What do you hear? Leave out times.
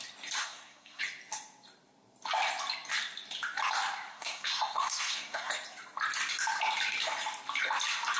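Water being splashed and swished by hand in a container, in irregular clusters of small splashes and trickles with a few short pauses.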